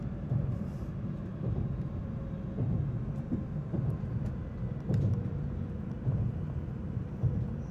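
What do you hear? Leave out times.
Inside the passenger cabin of a Tokaido Shinkansen N700-series train pulling out of the station and gathering speed: a steady low rumble with occasional short, sharp knocks.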